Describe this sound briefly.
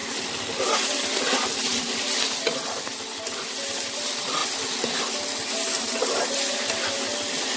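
Cubed capsicum, onion and tomato in masala sizzling in a non-stick kadai while a metal spatula stirs and scrapes them in repeated strokes.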